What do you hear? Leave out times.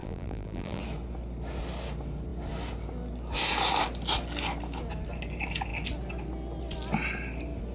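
Someone eating hot instant noodles: soft chewing and mouth sounds.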